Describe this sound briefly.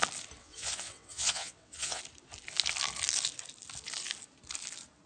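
Silicone spatula beating and smoothing mascarpone cheese in a glass bowl.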